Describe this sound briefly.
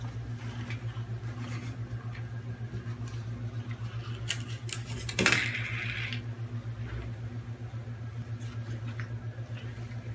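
Scuba gear being handled and inspected: scattered light clicks and knocks of buckles, hoses and the metal regulator first stage against the tank valve.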